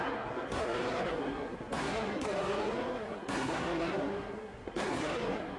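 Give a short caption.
A 20-shot 30 mm Bonfireworks Brocade Rain fireworks cake firing its shells one after another.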